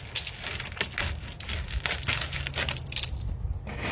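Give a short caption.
A plastic scraper scrapes encrusted zebra mussel shells off a pontoon tube, making a dense crunching and crackling of shells breaking loose.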